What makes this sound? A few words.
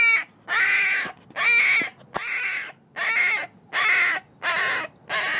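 puppy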